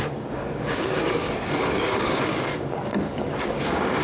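Instant ramyeon noodles being slurped, a rushing slurp lasting about two seconds, followed by a few light clicks near the end.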